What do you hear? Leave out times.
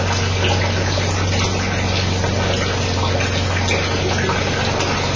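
Thin jet of water from a small orifice falling steadily into a tub of water: continuous, even splashing over a low steady hum.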